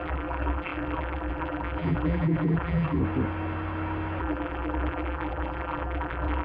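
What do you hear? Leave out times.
Steady electrical mains hum.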